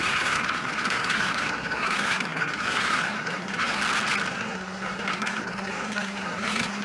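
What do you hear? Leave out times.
Engineless soapbox gravity racer rolling fast downhill on asphalt: a steady roar of wheels and rushing air with a low hum that wavers in pitch, and scattered short rattles and knocks over the road's bumps.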